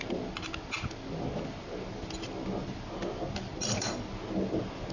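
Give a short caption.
Sparse light clicks and taps from the metal and plastic parts of a spinning reel being handled and taken apart by hand.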